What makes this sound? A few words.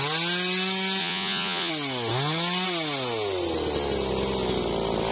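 chainsaw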